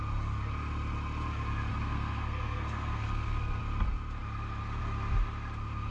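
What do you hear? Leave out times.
ATV engine idling steadily.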